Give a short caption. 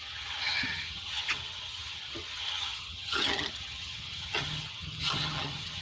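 A spatula stirring sugar into a moong dal halwa mixture in a pan.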